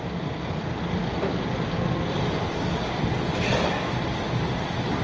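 A bat hits a pitched ball near the end: one sharp crack with a short ringing ping. Under it runs a steady rumbling background noise.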